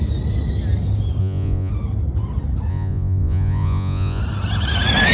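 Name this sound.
RC car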